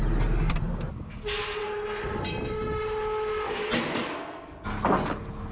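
A horn sounds one long steady note for about two and a half seconds. Before it, an engine's low rumble stops about a second in.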